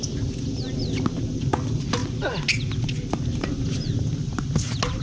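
Tennis rally on a hard court: a string of sharp pops from rackets striking the ball and the ball bouncing, the loudest about two and a half seconds in, with a few short high squeaks among them.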